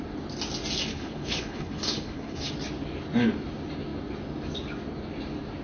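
Small wet mouth clicks and lip smacks from tasting a balsamic vinaigrette, followed about three and a half seconds in by an appraising 'hmm', over a steady low hum.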